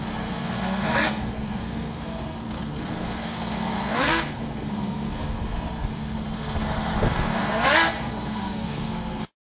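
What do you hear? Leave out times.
Snowmobile engines revving in repeated throttle blips, each rising sharply and falling back, over a steady idle.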